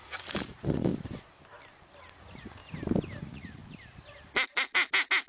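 A rapid run of about eight loud, evenly spaced quacks, about six a second, near the end. Earlier come two heavy low bursts of noise, with faint short chirps between them.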